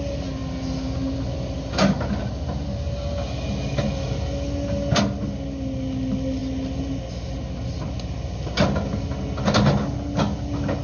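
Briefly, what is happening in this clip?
Kobelco SK200-10 excavator's diesel engine running under load, with a pitched hydraulic whine that comes and goes as the bucket digs around a eucalyptus stump.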